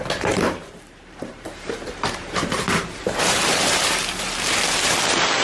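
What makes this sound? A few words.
box opening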